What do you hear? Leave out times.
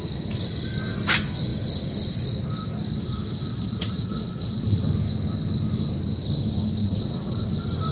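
Steady chorus of insects.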